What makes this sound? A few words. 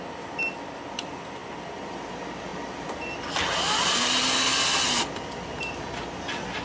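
electric drill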